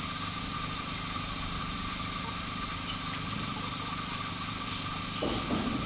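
A steady motor-like drone with a constant high hum over it, and about a second before the end a short call with a falling pitch.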